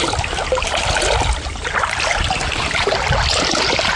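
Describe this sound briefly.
Rubber boots wading through shallow seawater, with an uneven run of splashes and swishes as each foot pushes through the water.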